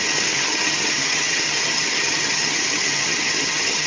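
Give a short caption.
Horizontal band sawmill running, its band blade cutting lengthwise through a log: a loud, steady, high-pitched noise with a faint motor hum beneath.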